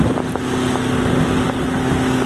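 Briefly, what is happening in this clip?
Motorboat engine running at a steady cruising drone, with wind buffeting the microphone.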